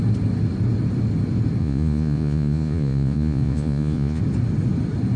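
Jet airliner cabin noise heard from a window seat in flight: a steady low rumble of engines and rushing air.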